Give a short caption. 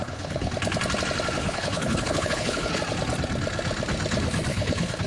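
Small fishing boat's engine running steadily with an even rhythm, over a constant rush of wind and sea.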